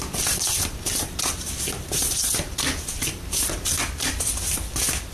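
A deck of oracle cards being shuffled by hand, a string of short rustles and snaps, several a second and unevenly spaced.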